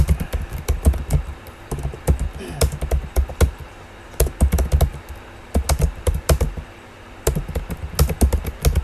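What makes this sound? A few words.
computer keyboard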